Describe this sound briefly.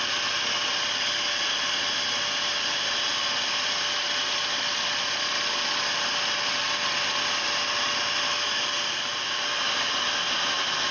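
Electric scroll saw running steadily, its reciprocating blade cutting intricate fretwork out of thin wooden board.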